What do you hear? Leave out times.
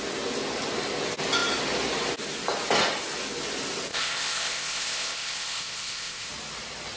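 Fish pieces, bell pepper and onion sizzling in sauce in a hot black wok, with a metal ladle scraping and knocking against the wok as the food is tossed.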